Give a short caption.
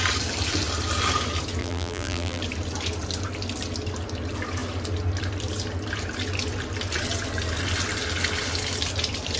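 Hands rub and knock a plastic vacuum-cleaner part with a sponge in a sink.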